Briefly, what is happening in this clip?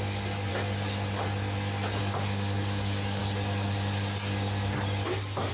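Electric massage chair running.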